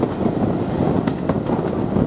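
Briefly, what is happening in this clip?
Steam-hauled passenger coach running along the line: a steady rumble of wheels on rail, with wind, heard from an open carriage window.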